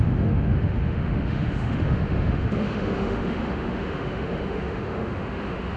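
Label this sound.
wind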